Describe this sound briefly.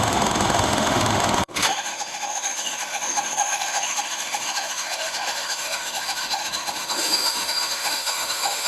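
Restored 1920 American Junior metal lathe running on its electric motor: a steady mechanical whirr and rattle of belt, pulleys and gears.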